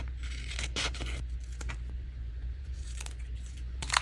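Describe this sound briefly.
Close-up paper handling: paper scraps and stickers being peeled, torn and rustled in short irregular bursts.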